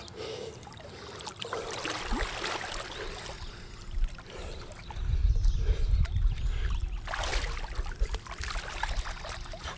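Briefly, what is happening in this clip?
Pool water splashing and lapping as a swimmer treads water with an egg-beater kick, the surface slapping close to the microphone.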